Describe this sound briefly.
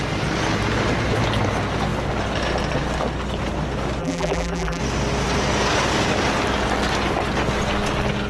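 Engines of a line of off-road SUVs running at low speed as they drive slowly along a dirt and gravel track, tyres crunching over the stones. Wind buffets the microphone throughout.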